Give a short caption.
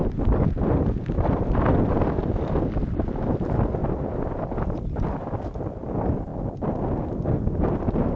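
Gusting wind buffeting the kart-mounted camera's microphone, over the rumble of a gravity kart's tyres rolling slowly across loose slate gravel.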